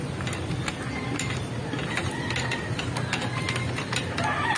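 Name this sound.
ratchet wrench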